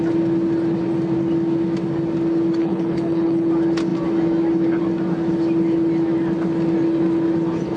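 Airbus A320 cabin noise during a slow taxi: the engines at idle and the air system make a steady rush with one strong, constant hum.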